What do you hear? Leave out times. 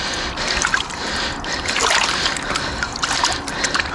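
Water splashing and sloshing while a large pike is landed at the water's edge.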